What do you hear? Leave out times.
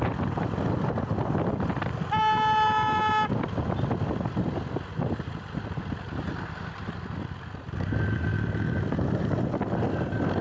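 Steady vehicle and road noise.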